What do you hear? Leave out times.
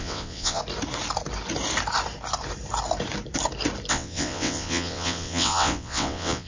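Soft, powdery ice being scooped with a spoon and chewed.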